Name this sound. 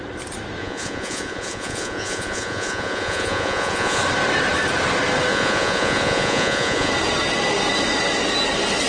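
passenger train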